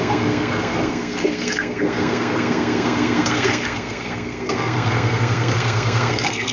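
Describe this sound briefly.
Top-loading washing machine running with its lid open: a steady rush of water in the drum.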